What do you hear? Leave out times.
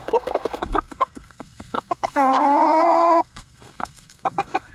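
Chickens clucking, with several longer drawn-out calls, while pecking at grain in a rubber feed pan, which makes a quick run of small taps.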